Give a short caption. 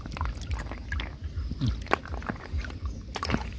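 Freshwater snail shells clicking and knocking against each other as they are scooped up by hand, with light splashing of hands in shallow water.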